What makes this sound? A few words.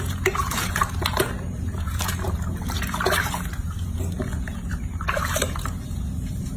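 water splashing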